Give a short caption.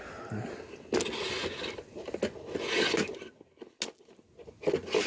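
Camera tripod's legs being lowered: a string of sharp clicks and scrapes from the telescoping leg sections and their locks, with handling noise between them.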